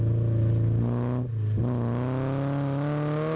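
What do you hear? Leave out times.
1959 Triumph TR3A's four-cylinder engine heard from the open cockpit, driven hard. The note climbs with the revs and drops sharply several times at gear changes.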